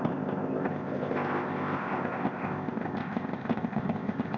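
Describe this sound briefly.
Scooter engine running steadily under way, with a rapid even beat of exhaust pulses.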